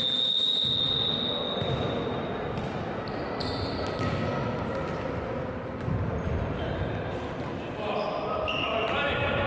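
Referee's whistle, one long blast of about a second and a half, signalling the kick-off. It is followed by the futsal ball being kicked and bouncing on the hard hall floor, with players' shouts near the end, all echoing in the large hall.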